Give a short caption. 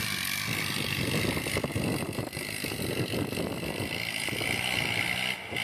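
Tractor diesel engine running hard at high revs under heavy load as its rear wheels spin on the tarmac.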